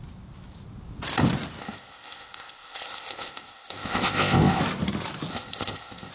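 A canoe being hauled up and over a fallen tree through dead branches. A sharp knock comes about a second in, then a loud cluster of cracking twigs, scraping and knocks on the hull.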